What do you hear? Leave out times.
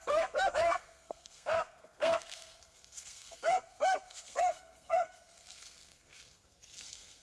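Beagle harrier hounds barking and yelping in high pitches.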